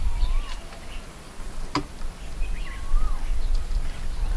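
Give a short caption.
Several birds calling in short, scattered calls throughout.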